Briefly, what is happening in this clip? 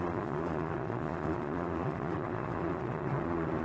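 Cabin noise inside a Boeing 737 MAX 8 airliner in descent: the low, even drone of its CFM LEAP-1B turbofan engines blended with the rush of airflow past the fuselage. It stays at one steady level throughout.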